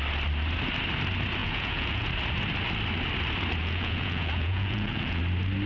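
Land Rover Defender's 300Tdi turbo-diesel engine running hard under load as it ploughs through a deep mud pit, with mud and water churning; the revs rise about four and a half seconds in as it climbs out.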